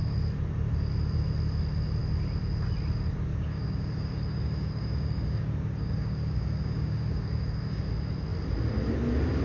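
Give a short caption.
Steady low rumble of motor traffic.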